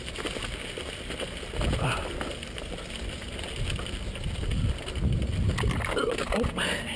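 Mountain bike riding over rocky dirt singletrack: tyres rolling and crunching over dirt and stones, with the bike rattling and rumbling, and a few sharp knocks near the end as it goes over rock.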